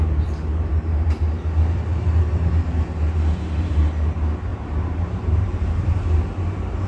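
A steady low rumble of background noise with a faint hiss over it, and a light click at the very start.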